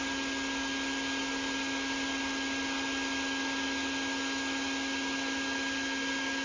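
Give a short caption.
Bee vacuum running steadily, its hose sucking honeybees off the comb of a swarm, with a constant low hum and airflow hiss.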